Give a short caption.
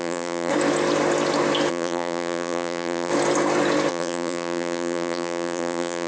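Aquarium filter running: a steady trickle and bubbling of water with a low, even hum from its pump underneath.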